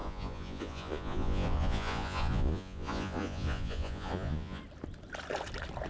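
Water splashing and sloshing close to the microphone in short irregular bursts, with gusts of wind rumbling on the microphone.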